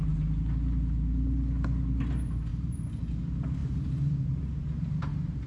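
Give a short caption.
Jeep engine running steadily at low trail speed.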